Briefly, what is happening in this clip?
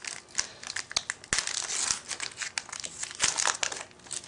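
Foil wrapper of a 2010 Bowman Chrome trading-card pack crinkling in irregular crackly bursts as it is handled and torn open, with sharp clicks of the foil.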